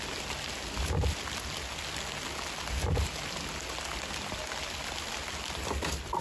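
Two dull wooden knocks about two seconds apart as a wooden bowl and a wooden spatula are set down on a wooden cutting board, over steady light rain pattering, with a couple of light clicks near the end.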